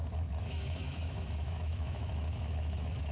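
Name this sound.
car engine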